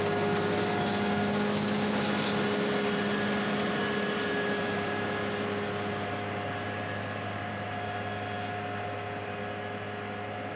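New Holland T6080 tractor's diesel engine running steadily under load as it pulls a five-shank subsoiler through damp soil; the tractor is new and its engine is being run in. The sound fades steadily as the tractor moves away.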